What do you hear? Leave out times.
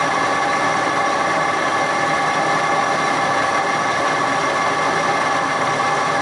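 Metal lathe running at constant speed, its drive giving a steady whine of several tones.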